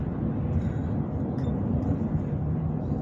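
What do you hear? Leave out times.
Steady road and engine noise heard from inside a car cabin at freeway speed, a low, even rumble with no sudden events.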